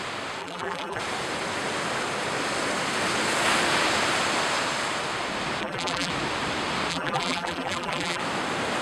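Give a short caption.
Mediterranean surf washing onto a sandy shore.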